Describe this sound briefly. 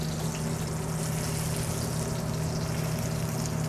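T-bone steak searing in smoking-hot oil in a sauté pan, a steady sizzle, over a constant low mechanical hum.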